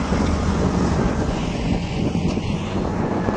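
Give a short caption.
Ashok Leyland tipper truck's diesel engine running as the truck manoeuvres.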